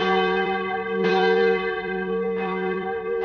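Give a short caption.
Church bells ringing.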